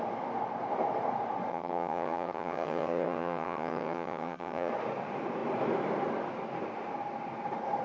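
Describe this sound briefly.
Running noise inside the motor car MoHa E233-7434 of a JR East E233-7000 series electric train at speed.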